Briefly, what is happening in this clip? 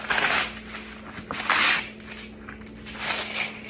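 Reynolds Cut-Rite wax paper being pulled out and smoothed across a tabletop, crinkling and rustling in irregular bursts.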